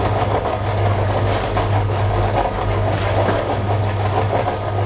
berlin, bürknerstraße: fassadenarbeiten - the city, the country & me: concrete mixer
mischmaschine auf dem bürgersteig / concrete mixer on the pavement
the city, the country & me: may 12, 2009
Berlin, Germany, 12 May 2009, ~09:00